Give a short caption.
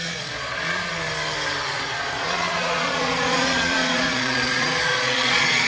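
Engine of a Diabolo radio-controlled model airplane in flight. Its pitch wavers and glides up and down as it manoeuvres.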